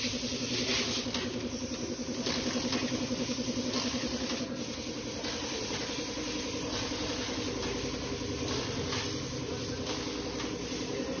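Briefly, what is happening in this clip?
Small motorcycle engine running steadily at idle, with a steady hiss over it and a couple of brief clicks.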